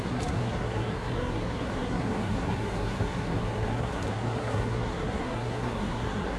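Steady road and engine noise heard from inside a moving vehicle: a continuous low hum with tyre noise from the road.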